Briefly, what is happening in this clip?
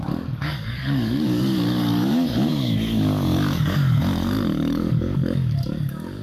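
Enduro dirt-bike engines revving hard, their pitch rising and dropping again and again with throttle and gear changes.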